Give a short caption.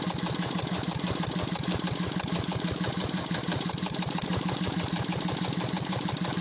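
16 hp diesel engine running steadily with a rapid, even knocking beat from its firing.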